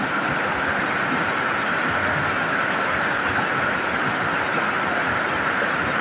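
Steady rush of a swollen, muddy river in flood, a continuous even roar of water over rocks.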